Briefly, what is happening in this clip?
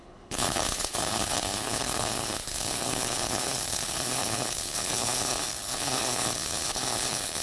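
MIG welding arc on steel, running at 17.2 volts with a steady crackle.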